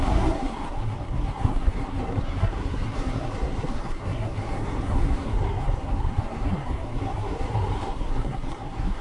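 Royal Enfield Himalayan's 411 cc single-cylinder air- and oil-cooled engine running steadily as the motorcycle rides along, mixed with road and wind noise.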